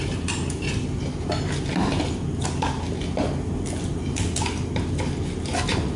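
Spoon and cutlery clinking and scraping on plates and bowls while steamed mud crab is pulled apart by hand: a run of short sharp clicks and taps, the loudest about one and a half seconds in, over a steady low hum.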